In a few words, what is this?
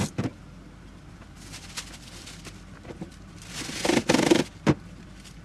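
water tap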